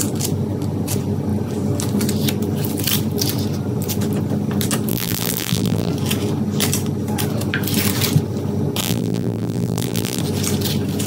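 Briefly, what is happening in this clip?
Chef's knife cutting into a peeled pineapple, a long run of short, irregular crunchy cuts and scrapes through the fruit as the eyes are cut out. A faint low hum sits underneath.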